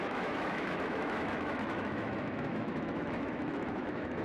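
Display jets passing low overhead: a loud, steady jet roar that deepens as the aircraft move away.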